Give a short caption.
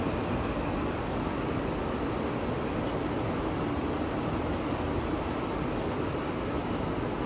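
Steady rumble of jet aircraft engines running across an airport apron, a constant noise with no rise or fall.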